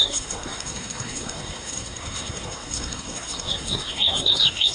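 Small songbird chirping at its nest: one short high chirp at the start, then a quick run of high chirps about three and a half seconds in.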